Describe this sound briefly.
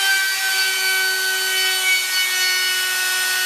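DeWalt router running at speed, its bit cutting into a high-density polyethylene board as it is fed along. A steady high whine whose pitch wavers slightly as the load on the bit changes.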